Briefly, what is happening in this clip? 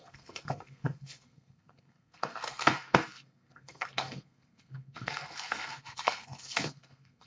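A hockey card box and its packs being torn open by hand: irregular bursts of tearing and crinkling wrapper, with cards being handled.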